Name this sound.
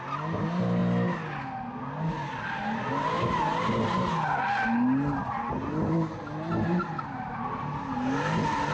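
drifting car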